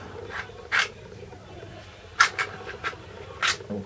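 Plastic clicks of a panel-mount PID temperature controller's mounting clip being slid along its plastic case and handled: several short sharp clicks, the loudest about two and a half seconds in.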